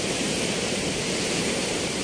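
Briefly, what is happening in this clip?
Steady rush of river water pouring through the open gates of a weir, an even noise with no let-up.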